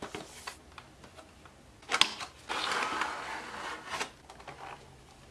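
Clear plastic packaging being handled: a few light clicks, a sharp clack about two seconds in, then a second or so of crinkling rustle.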